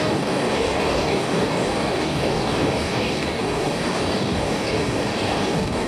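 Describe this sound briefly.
Freight train of tank cars and autorack cars rolling past: a steady rumble and rattle of wheels on rail.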